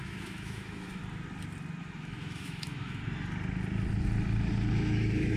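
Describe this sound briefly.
A motor vehicle drives past.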